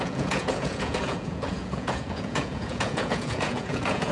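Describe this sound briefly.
BR Class 24 diesel locomotive D5054.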